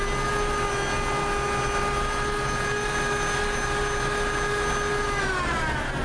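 Power drill spinning a sanding disc against the blade of a wooden spatula, a steady whine that winds down in pitch a little over five seconds in as the drill is let off. A steady rushing noise continues underneath.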